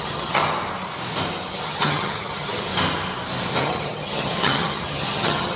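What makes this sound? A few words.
retort machine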